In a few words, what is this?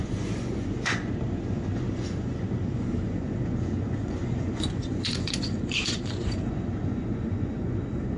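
room tone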